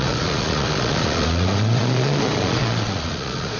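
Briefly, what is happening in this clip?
Audi V8 engine, swapped into a Porsche Boxster, idling steadily just after starting.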